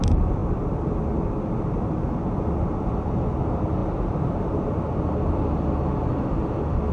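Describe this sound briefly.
Steady road noise of a car driving at highway speed, mostly low tyre and wind rush.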